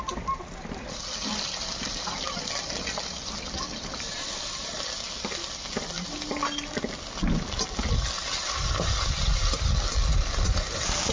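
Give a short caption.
Fish pieces sizzling in hot oil in an aluminium kadai over a wood fire, stirred with a metal ladle that scrapes and clicks against the pan.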